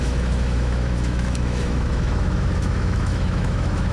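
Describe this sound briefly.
A fishing boat's engine running with a steady low drone, over the rush of wind and water.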